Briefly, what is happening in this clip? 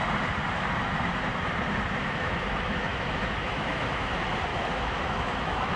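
Freight train hauled by an EF81 electric locomotive running past at speed.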